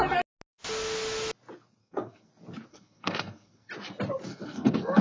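A short hiss with a steady hum, then a run of irregular knocks and thumps as people step out and walk across a frosty wooden porch, heard through a doorbell camera's microphone. The loudest thump comes near the end.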